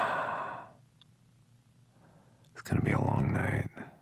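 A person's sighs: a long breathy exhale at the start, fading within a second, then a louder, voiced sigh about three seconds in.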